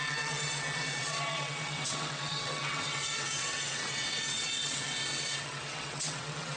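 Single-head CNC oval tenoning machine running, its spindle motor humming steadily while the cutter machines oval tenons on curved wooden chair parts, with a few short, sharp sounds.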